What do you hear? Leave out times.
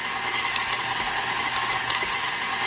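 KitchenAid Artisan stand mixer's motor running steadily, its dough hook kneading sticky bread dough in the bowl.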